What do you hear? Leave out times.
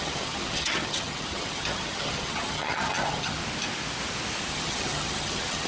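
Steady rushing of the Yōrō Falls waterfall, an even wash of water noise.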